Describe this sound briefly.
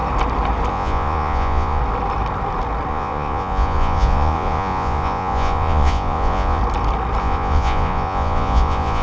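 Steady rush of freeway traffic from the bridge deck beside the bike path, under a low, uneven rumble of wind on the microphone of a camera riding along on a bicycle.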